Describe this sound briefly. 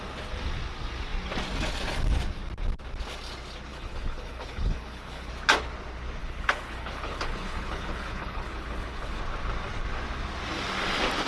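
Nissan Patrol GQ 4WD driving slowly, its engine running with a clacking from the rear differential.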